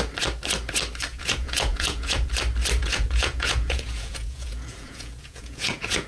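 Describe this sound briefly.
A tarot deck being shuffled by hand.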